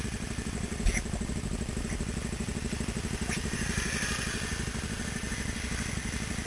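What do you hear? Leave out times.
Honda XR 250 Tornado dirt bike's single-cylinder four-stroke engine running at low revs while riding a rough trail, with sharp knocks as the bike jolts over the ground.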